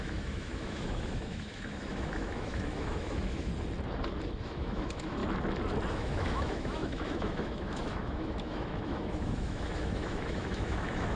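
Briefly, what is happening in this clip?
Wind rushing over the microphone during a ride, a steady buffeting with a low rumble underneath and a faint steady hum.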